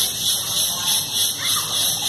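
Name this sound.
insects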